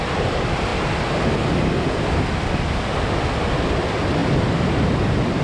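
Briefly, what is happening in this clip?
Steady, loud rushing of a waterfall and rapids on a river swollen with snowmelt, the water pouring and foaming over granite ledges.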